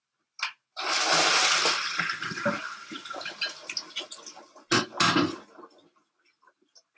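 Pot of cooked orzo and peas being drained into a colander in the sink: a rush of pouring water that fades away over a few seconds, followed by two sharp knocks.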